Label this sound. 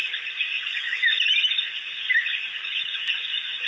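wild dog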